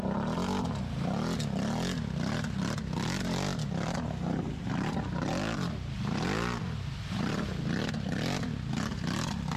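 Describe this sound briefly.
ATV engine revving hard in repeated surges while the machine is stuck in a deep mud hole, its spinning wheels churning and throwing mud.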